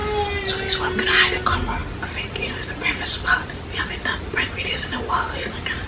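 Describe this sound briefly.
A woman speaking softly in a whisper.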